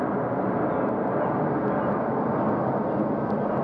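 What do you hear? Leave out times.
Airbus A330-200's twin Pratt & Whitney PW4000 turbofans at takeoff thrust.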